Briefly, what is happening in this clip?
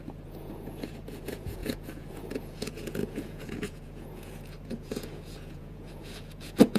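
Nike Air Max sneaker being handled: its laces and upper rub and rustle under the fingers.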